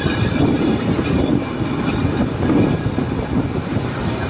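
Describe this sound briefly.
Nilgiri Mountain Railway train running along the track.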